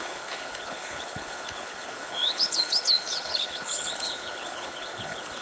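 A small bird singing a quick run of high, sweeping chirps from about two and a half seconds in, lasting about two seconds, over faint open-air hiss. A thin steady tone runs underneath throughout.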